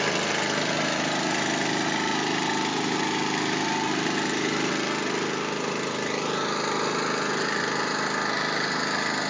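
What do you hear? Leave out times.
Kruzer TH 2500 generator's four-stroke engine running steadily.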